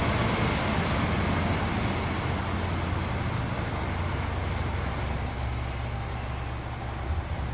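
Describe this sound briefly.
JR Shikoku 1000 series diesel railcar pulling out of the station.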